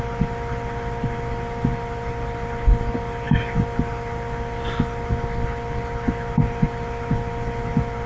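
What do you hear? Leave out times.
A steady background hum made of several held tones.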